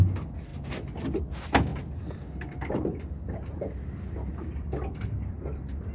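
Scattered knocks and rattles of handling in a small aluminium boat, the sharpest about one and a half seconds in, over a steady low rumble.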